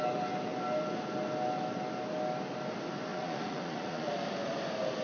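Outdoor civil defense warning siren sounding the attack signal: a held tone with overtones that starts to fall in pitch about four seconds in. Wind noise on the microphone runs underneath it.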